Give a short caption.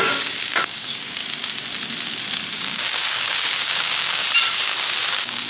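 Onions and butter sizzling on a hot flat-top griddle, with metal spatulas repeatedly clanking and scraping on the griddle plate as the onions are tossed.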